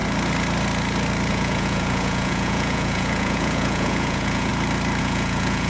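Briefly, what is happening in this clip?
Simpson 3200 psi gas pressure washer running steadily, its small engine working the pump while the wand sprays.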